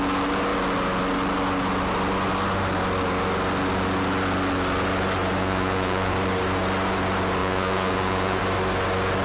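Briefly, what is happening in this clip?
Poulan gas walk-behind lawn mower engine running at a steady speed while cutting grass, loud and close to the microphone.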